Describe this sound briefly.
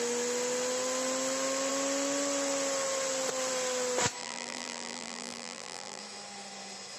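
A VFD-driven CNC spindle motor spinning up, with a whine that rises steadily in pitch over a growing rush of air.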